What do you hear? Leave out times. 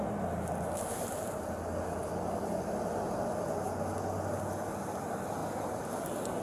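Vehicle engine idling close by: a steady running noise with a low hum beneath it.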